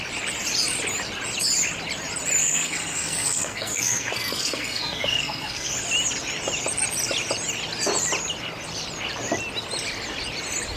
Kirchmöser Ost - starlings, woodpecker, ambience
Kirchmöser, garden ambience /w starlings, woodpecker and others
(Sony PCM D50)
Brandenburg, Deutschland, 6 August 2022, 11:55